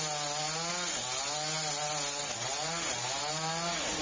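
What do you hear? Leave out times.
Gasoline chainsaw cutting into a large trembesi (rain tree) log.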